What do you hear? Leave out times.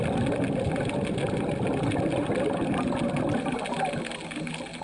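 A scuba diver's exhaled bubbles rattling out of the regulator, heard through the camera housing: a long exhalation, a quieter lull.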